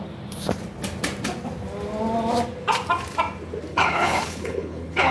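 Chickens clucking and calling: a few sharp taps about half a second in, then a series of short calls, loudest in the second half.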